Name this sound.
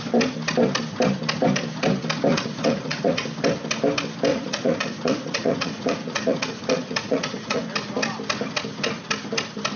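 stationary engine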